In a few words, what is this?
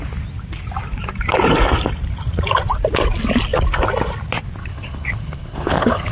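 splashing water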